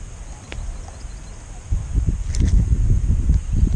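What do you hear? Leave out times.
Fishing from a lakeshore: irregular handling knocks from the rod and a light water splash while a small smallmouth bass is hooked and brought in, over a steady low rumble.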